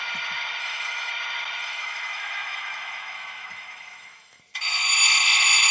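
Sound decoder in an HO-scale Athearn GP35 model diesel locomotive playing its shutdown through the model's small speaker. The diesel engine sound winds down and fades out over about four seconds. Near the end a loud hiss starts suddenly and runs on.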